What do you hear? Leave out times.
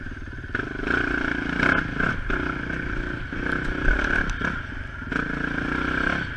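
Off-road motorcycle engine running steadily while riding a rough dirt trail, with clattering and sharp knocks here and there from the bike going over bumps.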